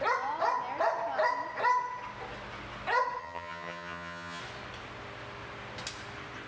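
A dog in a shelter kennel giving high yipping barks: a quick run of about five, then one more about a second later.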